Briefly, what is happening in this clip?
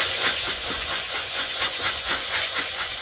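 800-grit wet-and-dry sandpaper rubbed by hand with soapy water over the primed polyester fibreglass cowl of a model aircraft: a steady hiss of quick back-and-forth strokes. It is flatting the primer and red spot putty in prep for painting.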